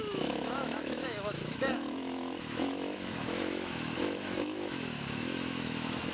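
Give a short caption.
KTM 350 EXC-F single-cylinder four-stroke dirt-bike engine under way on a dirt trail, its pitch rising and falling with the throttle, with knocks and rattles from the bike over rocky ground.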